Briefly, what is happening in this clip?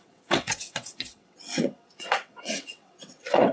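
Roti dough being cut and rolled out on a wooden board: scattered knocks and taps.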